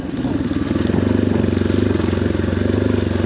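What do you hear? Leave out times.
KTM 500 XCF-W dirt bike's single-cylinder four-stroke engine running under way, the revs rising and falling continuously as the throttle is worked.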